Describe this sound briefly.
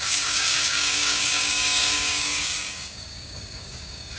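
A small grinding disc on a bench grinder's spindle grinds the teeth of a spiral-bevel differential pinion gear.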